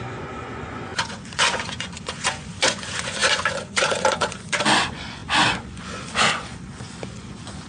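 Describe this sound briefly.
Kitchen clatter.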